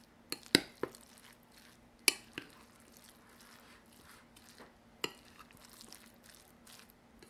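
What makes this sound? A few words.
spoon mixing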